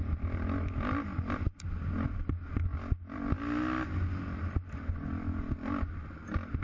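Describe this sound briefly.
Dirt bike engine revving up and down again and again while being ridden hard on a rough off-road course, with the bike rattling over bumps and wind buffeting the on-board microphone.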